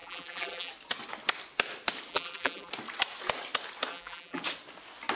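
Hands slapping and patting wet cob mud onto an earthen wall: a run of sharp slaps about three a second starting about half a second in, then a few scattered slaps near the end.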